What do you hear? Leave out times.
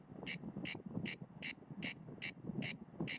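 Male Mediterranean cicada (Cicada orni) singing.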